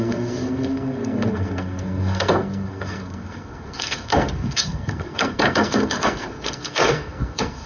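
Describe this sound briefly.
Hard plastic clicks, snaps and knocks as a BMW X5 E70 kidney grille is handled and pressed into place in the front bumper. The clicks come irregularly.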